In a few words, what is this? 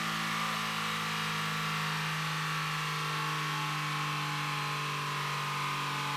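car engine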